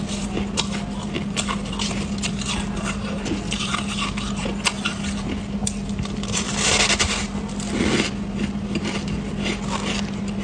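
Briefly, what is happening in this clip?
Chunk of packed white frost ice being bitten and chewed close to the mouth: a continuous crackly crunching.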